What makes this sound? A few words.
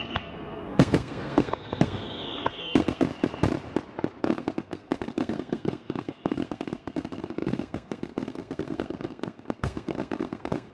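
fireworks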